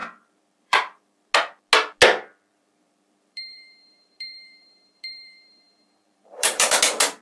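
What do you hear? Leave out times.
Blocks of small neodymium magnet balls clicking as they are set down and snapped together.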